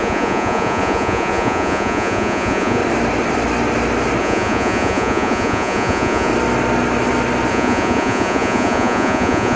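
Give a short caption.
Meitetsu 6500 series electric train running, heard from aboard motor car Mo 6461: traction motor hum and running noise, the hum slowly rising in pitch and getting a little louder as the train gathers speed.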